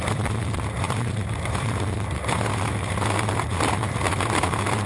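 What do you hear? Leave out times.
Longboard wheels rolling fast over rough asphalt, a loud steady low rumble carried through the deck to a camera mounted on the board, with many short clicks and ticks from grit and cracks in the road.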